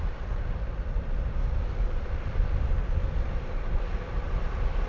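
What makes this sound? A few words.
rumble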